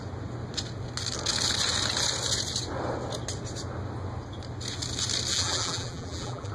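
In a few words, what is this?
paper rustling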